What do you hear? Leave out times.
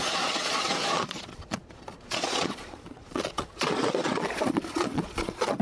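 Cordless drill turning an 8-inch StrikeMaster hand ice auger through a frozen pond by way of an adapter. A few short bursts come first.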